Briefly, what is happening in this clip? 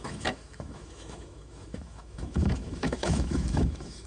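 Plastic knocks and clunks of an iRobot Roomba e5 robot vacuum's body being handled and turned over: a couple of light clicks.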